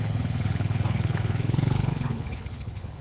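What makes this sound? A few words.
engine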